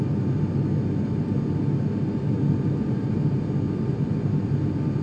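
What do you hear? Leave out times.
Turboprop airliner's engine and propeller heard from inside the cabin while climbing out after takeoff: a loud, steady low drone with a constant thin whine above it.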